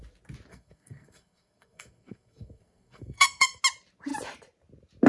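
Squeaky dog toy squeezed three times in quick succession, high and evenly spaced, then a longer, rougher squeak. A brief louder sound comes near the end.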